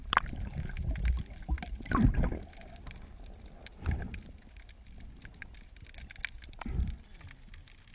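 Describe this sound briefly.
Underwater sound picked up by a camera during a freedive: water sloshing and gurgling around it, with irregular dull knocks and small clicks.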